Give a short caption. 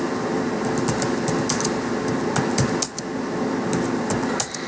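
Typing on a computer keyboard: irregular key clicks with short pauses between bursts, over a steady low hum.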